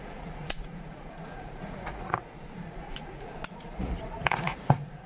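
Small metal clicks and clinks as the parts of a doorknob lock are handled and fitted together by hand: a handful of separate sharp ticks, one with a short ring, the loudest about five seconds in.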